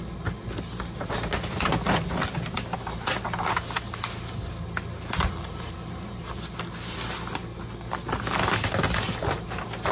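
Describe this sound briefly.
Sheets of paper being handled, rustling and sliding over a paper-covered table, with scattered light taps and clicks.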